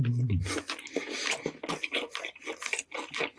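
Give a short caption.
Close-miked biting and chewing of honey-glazed chicken drumstick meat: a steady run of wet mouth clicks and smacks, with a few short low thumps.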